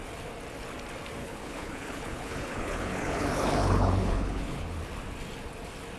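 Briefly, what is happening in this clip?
Two cars passing on the road.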